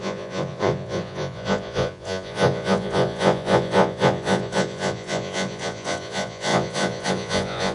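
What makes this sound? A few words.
file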